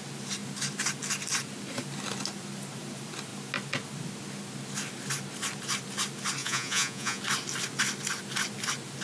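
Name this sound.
paintbrush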